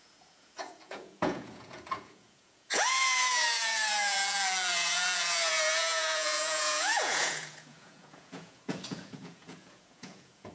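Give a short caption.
A cordless drill runs into the sheet metal of a car's rusty rear window channel, its whine dropping in pitch as the bit loads.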